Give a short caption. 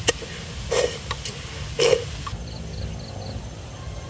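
Chopsticks scraping and tapping against a metal cooking pot while eating from it, four short strokes.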